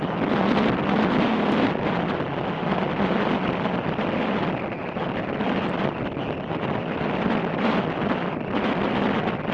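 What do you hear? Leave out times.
Wind rushing over the microphone of a moving motorcycle, with the bike's engine running underneath.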